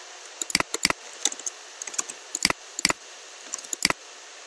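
Computer mouse clicking: a handful of sharp single clicks, some in quick pairs.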